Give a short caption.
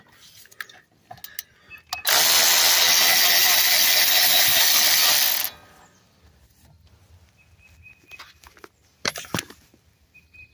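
Cordless electric ratchet running on a brake caliper bolt.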